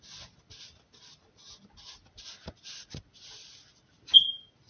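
Sand-textured cloud-slime putty squeezed and stretched by hand close to the microphone: a run of soft, short crackles with a few faint clicks, and one brief high squeak about four seconds in, the loudest sound.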